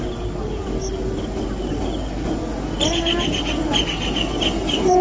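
Insects, crickets, in a steady high-pitched chorus, with birds chirping repeatedly from about halfway through and a short lower-pitched call near the end.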